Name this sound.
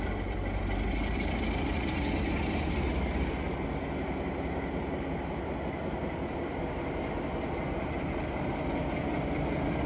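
diesel locomotive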